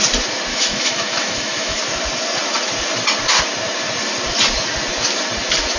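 Steady fan-like room hum with a few faint clicks and knocks of things being handled, and one sharper knock about three and a half seconds in.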